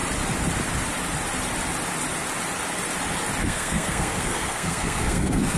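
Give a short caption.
Steady heavy rain falling during an electrical storm.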